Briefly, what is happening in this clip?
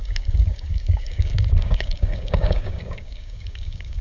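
Underwater sound of surging seawater: a constant muffled low rush and rumble.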